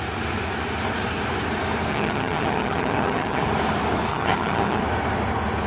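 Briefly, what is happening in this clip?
Passenger train rolling past behind a Hitachi-built diesel-electric locomotive.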